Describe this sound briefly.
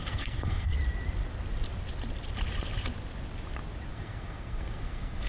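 Water splashing and sloshing against a plastic kayak hull as a hooked jack crevalle is handled at the surface alongside, with several short, sharp splashes.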